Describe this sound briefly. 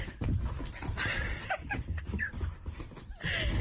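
A small dog frantically spinning and flopping about on a bed.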